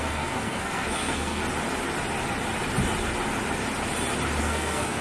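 Steady background noise, a low hum with an even hiss, with one soft knock about two and a half seconds in.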